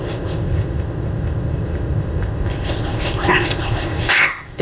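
A plastic spatula stirring and scraping thick sauce in a nonstick frying pan, with a sharper knock or clatter against the pan about four seconds in.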